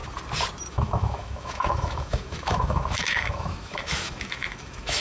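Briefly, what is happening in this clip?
Dog working at an activity toy: scattered clicks, knocks and rattles, some in quick clusters.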